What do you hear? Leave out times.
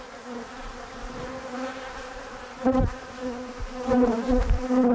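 Honeybees buzzing over an open hive.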